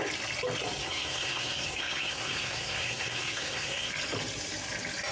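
Chopped tomatoes, onions and green chillies frying in oil in a kadhai: a steady sizzle, with a few knocks and scrapes of a metal spatula against the pan, mostly in the first second and again near the end.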